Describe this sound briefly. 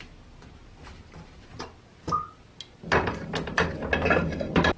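Handling noises on a workbench: scattered knocks and clicks of metal parts and a brush, with a brief high ring.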